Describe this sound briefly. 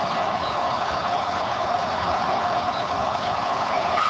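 Radio-controlled turntable-ladder fire truck running steadily as its ladder slews round: an even, continuous mechanical running noise.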